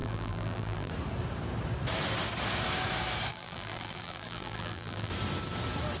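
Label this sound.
chirping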